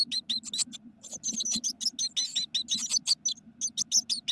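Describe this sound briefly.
Blue tit nestlings begging for food.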